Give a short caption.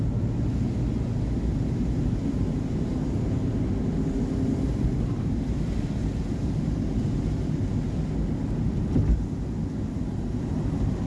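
Car driving on a wet highway, heard from inside the cabin: steady low tyre and engine rumble with the hiss of wet road. There are a few light bumps.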